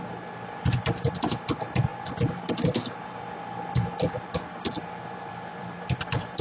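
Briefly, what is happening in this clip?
Typing on a Gateway laptop keyboard: irregular runs of soft key clicks.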